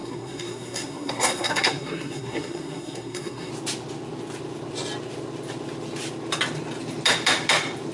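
Metal pots and lids knocking and clanking on a gas stove: a few light knocks about a second in, then three sharp clanks in quick succession near the end, over a steady low hum.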